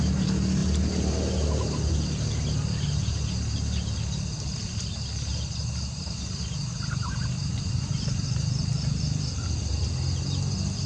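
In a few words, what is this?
crickets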